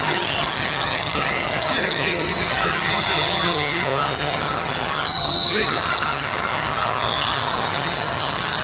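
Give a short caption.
Basketballs bouncing on a hardwood court amid steady crowd and player chatter echoing in a large hall.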